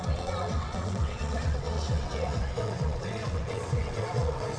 luna park, Novigrad, Croatia - glittery and dark side of luna park
amusement park sound scape from front and back side
15 July 2013, 20:56